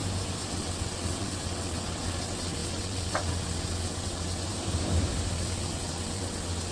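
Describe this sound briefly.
Steady outdoor ambience of a large vehicle carrier passing close: a constant hiss-like wash with a faint low, steady machinery hum from the ship.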